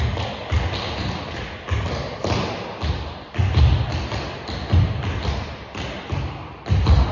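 Tap dancing on a wooden floor: two dancers' feet strike the boards in quick, rhythmic taps, with heavier stamps now and then, the loudest about three and a half seconds in and near the end.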